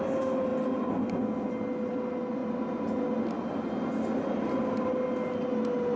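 Running noise of a tram heard from inside: a steady rumble of wheels on rail, with a motor whine that sags slightly in pitch and picks up again.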